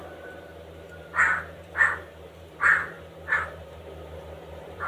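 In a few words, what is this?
bird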